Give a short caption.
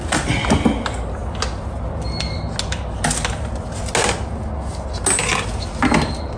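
Scattered sharp clicks and knocks of tools and metal hardware being handled, about a dozen at uneven intervals, over a steady low hum.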